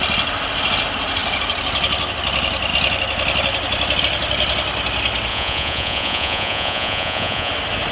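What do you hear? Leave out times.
A 1949 Corbitt T-22 truck's gasoline engine running steadily as the truck pulls away.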